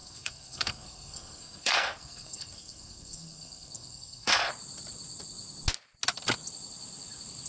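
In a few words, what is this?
rifle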